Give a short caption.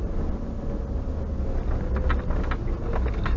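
Suzuki Jimny (JB74) driving along a gravel track, heard from inside the cabin: a steady low rumble of engine and tyres.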